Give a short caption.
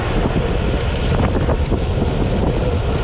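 Steady wind buffeting the microphone, a loud, even low rumble with no clear events.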